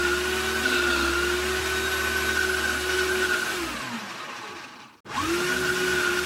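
Small Parkside wood lathe's electric motor running with a steady whine, then switched off about three and a half seconds in and winding down. After a short break it starts up again, the whine rising quickly to speed.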